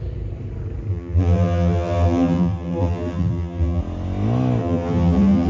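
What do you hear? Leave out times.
Dirt bike engine running low and steady.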